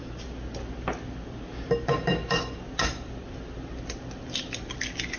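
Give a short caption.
An egg tapped several times on the rim of a glass mixing bowl.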